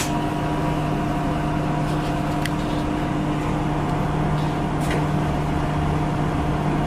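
Nissan Diesel CNG city bus idling, a steady hum that holds one pitch, heard from inside the cabin. A few sharp clicks sound over it.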